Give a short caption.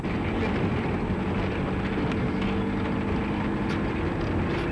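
A vehicle engine running with a steady low drone, with wind noise on the microphone.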